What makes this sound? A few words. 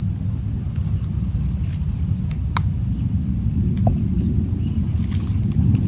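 cricket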